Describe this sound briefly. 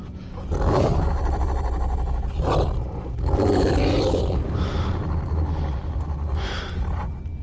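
Wolves growling and snarling out of the dark, several long snarls one after another over a steady low rumble.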